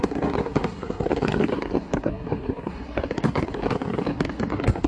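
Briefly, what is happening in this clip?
Fireworks display.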